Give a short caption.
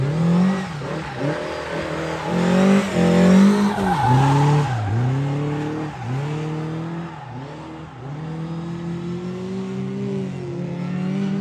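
Rally car engines driven hard, revving up through the gears and falling back again and again as they lift off and change gear.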